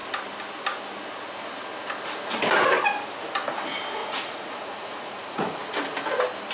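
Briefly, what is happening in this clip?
Scattered metallic clicks, clinks and light rattles of hands and tools working on the steel frame of a Scag Tiger Cub zero-turn mower while the seat cable is refitted.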